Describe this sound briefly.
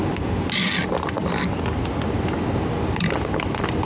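Plastic pouch of 75W-140 gear oil being squeezed empty through its nozzle.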